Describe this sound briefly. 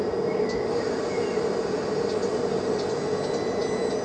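Southeastern Class 376 Electrostar electric multiple unit braking into the platform with a falling electric whine, standing with a steady hum.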